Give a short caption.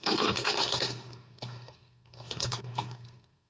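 Plastic model kit parts and their bags being handled and packed into the kit box: crinkling and clicking in three short bouts.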